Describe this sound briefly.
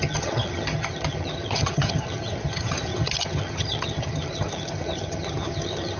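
A kitten at play with a plastic ball-track tower toy and a feather wand on carpet: scattered knocks, thumps and rattles from the toy and the kitten's paws. Bird calls chatter in the background over a faint steady hum.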